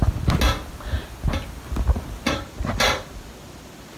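Handling noise from a phone camera being carried and set down: a few scattered knocks and clicks with low thuds, the loudest near the start and about three seconds in.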